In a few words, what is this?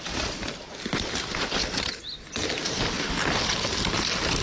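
brush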